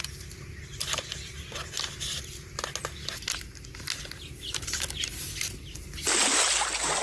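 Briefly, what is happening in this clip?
Shallow river water running and trickling over stones, with gusts of wind buffeting the microphone.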